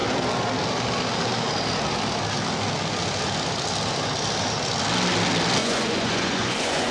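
Monster truck engine running hard, rising in several loud throttle surges over the last few seconds as the truck accelerates toward a jump.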